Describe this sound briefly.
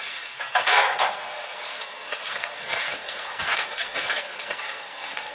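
Scattered clinks, knocks and rustling as camp cookware is handled at a stove, with one sharp knock.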